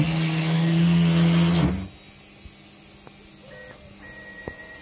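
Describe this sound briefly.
Home-built CNC router engraving acrylic with a Kress spindle and a 90-degree V-bit. Its motors give two long, loud stretches of whine that shifts in pitch.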